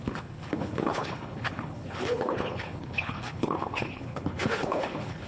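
Tennis rally on clay: racket strokes on the ball about every second and a quarter, with short grunts from the players on some shots.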